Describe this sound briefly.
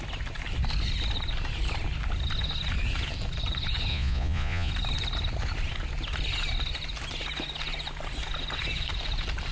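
African wild dog pups lapping water, with faint repeated clicks.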